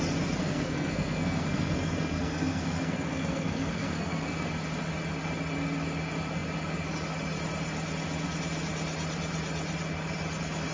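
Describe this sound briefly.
Metal lathe running with a steady low hum while a hand-held strip is pressed against the turning camshaft, adding a hiss that swells and fades at times.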